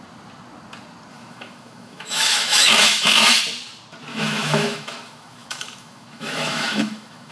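Cordless drill/driver driving screws into wooden boards: one long, loud run about two seconds in, then two shorter, quieter runs.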